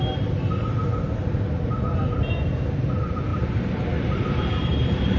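Steady low rumble of outdoor background noise, with a short pitched call repeating about once a second. A steady high tone comes in near the end.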